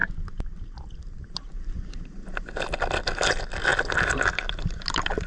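Scraping, crunching and clicking of shells and stones being handled and stepped on, with many small sharp clicks.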